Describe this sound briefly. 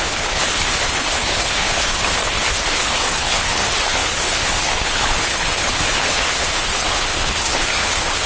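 Steady rain falling: an even hiss with no single drops or other sounds standing out.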